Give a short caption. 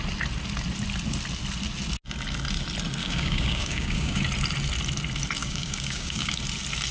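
Whole mangrove snapper shallow-frying in hot oil in a frying pan over a gas grill, sizzling and crackling steadily, with a low rumble underneath.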